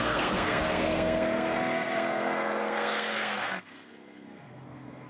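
Race car's engine at full throttle accelerating down a drag strip, its pitch climbing slowly. It cuts off suddenly about three and a half seconds in, leaving a quieter engine hum that fades out.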